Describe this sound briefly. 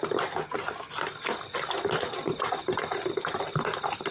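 Metal spoon stirring a thick chocolate starch mixture in a basin, with quick, irregular knocks and scrapes against the basin's side as the sugar is mixed in.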